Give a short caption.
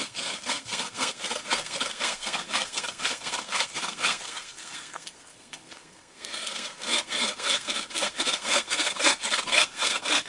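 Hand saw cutting through a small tree at its base with fast, even back-and-forth strokes, pausing briefly and starting again.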